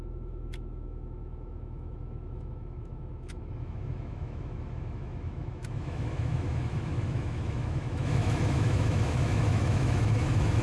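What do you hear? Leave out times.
Nissan 240SX's 2.4-litre KA24E four-cylinder idling, heard from inside the cabin, with the clicks of dashboard buttons being pressed.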